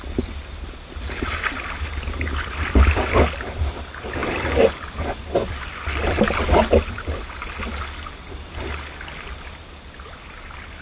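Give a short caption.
Water sloshing and splashing as a spearfisher moves through shallow water, with several sharp knocks.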